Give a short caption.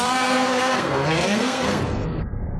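Rally car engines revving hard through a hairpin.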